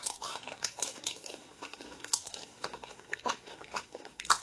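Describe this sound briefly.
A person chewing and biting thick slices of raw tuna, a dense, irregular run of short wet mouth clicks and smacks.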